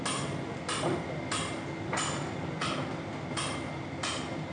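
Steady rhythmic knocking: a hand tool strikes about three times every two seconds, each strike with a light metallic ring, as a worker chops at a mixture in a large metal tray.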